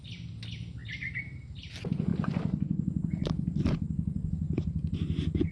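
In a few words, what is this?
engine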